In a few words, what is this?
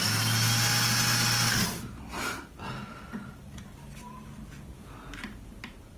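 drill motor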